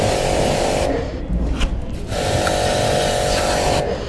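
Electric pressure washer running: a steady motor hum with the hiss of the water jet, spraying the scooter's back wheel. It stops twice, for about a second just after the start and briefly near the end, then starts again.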